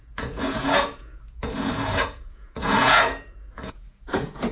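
Hand file stroking across the end of a steel action screw, chamfering its edge: three long rasping strokes, then a few short ones near the end.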